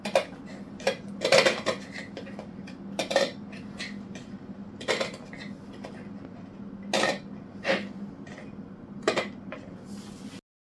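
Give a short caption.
Scattered light clicks and knocks of small hard parts being handled: the circuit board pressed down onto its screw guide rods on the plywood back plate and its cable being fitted, about a dozen irregular taps.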